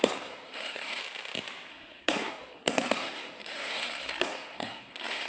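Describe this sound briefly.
Fireworks going off.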